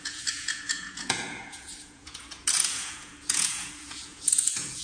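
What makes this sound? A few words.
toy kitchen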